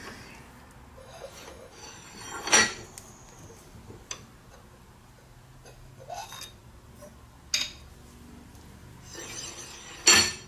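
Steel parts clinking and clanking at an arbor press while a seal is pressed into a cast axle bearing hub: two loud ringing metal clanks, about two and a half seconds in and near the end, with a few lighter clicks between.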